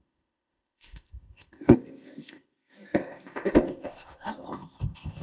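Dried cow-dung fuel cakes being dropped and broken into a clay haara pot-hearth: irregular knocks, crumbling and scraping, with one sharp knock about one and a half seconds in and denser knocking from the middle on.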